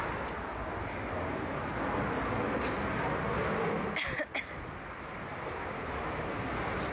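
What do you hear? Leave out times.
Loud, steady rumbling noise of a city street picked up by a phone being carried along.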